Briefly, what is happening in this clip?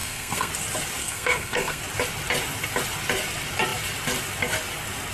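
A wooden spatula stirring and pressing a spiced mashed-potato mixture in a metal pan, with irregular knocks and scrapes against the pan over a steady faint sizzle as the potatoes are sautéed.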